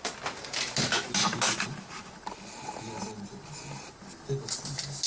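Screwdriver work on the Dell Inspiron 15 3558's motherboard screws: a run of sharp clicks and taps of the tool and screws against the board and plastic chassis. A faint steady whine runs for about a second and a half in the middle.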